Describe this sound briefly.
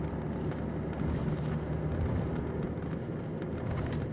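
Detroit Diesel Series 60 diesel engine of a 2002 MCI D4500 coach bus, heard on board.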